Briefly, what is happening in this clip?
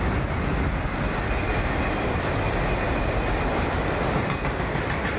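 Norfolk Southern freight train of autorack cars rolling past, a steady rumble and rattle of steel wheels on rail.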